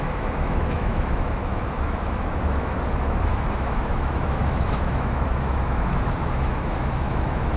Walking along the river, Pedestrian, Traffic Sound, A lot of people riding bicycles through
Binaural recordings, ( Proposal to turn up the volume )
Zoom H4n+ Soundman OKM II
Taipei City, 汐止五股高架段, 16 February 2014, 16:24